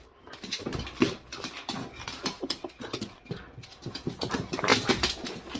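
A small dog's excited noises while playing with a plush toy, over quick scuffling and clicking throughout.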